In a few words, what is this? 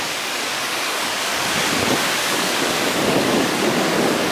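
ocean surf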